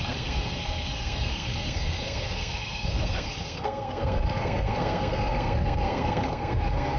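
Road bike's rear freewheel hub ticking rapidly as a fine high buzz while the rider coasts, cutting off suddenly about four seconds in. After that come a steady riding hum and wind buffeting the microphone in low rumbles.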